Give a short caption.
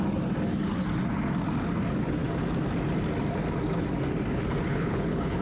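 Air-cooled V8 Deutz diesel of a 1980 Hoes drainage machine, running steadily under load while the machine cuts a drain trench.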